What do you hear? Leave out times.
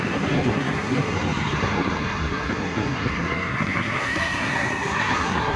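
Cars driving past on a wide city road.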